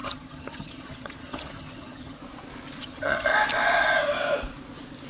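A rooster crows once, a long call starting about three seconds in, over light taps of a knife cutting fish on a wooden chopping board.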